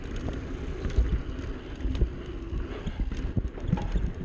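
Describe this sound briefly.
Mountain bike rolling fast down a dirt singletrack: steady tyre noise on the dirt, with frequent knocks and rattles from the bike over bumps, and wind buffeting the action camera's microphone.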